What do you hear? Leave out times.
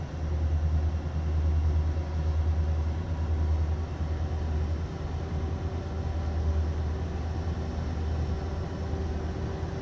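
Diesel freight locomotive rumbling as it approaches, a deep pulsing rumble with a faint hum above it that grows slowly louder.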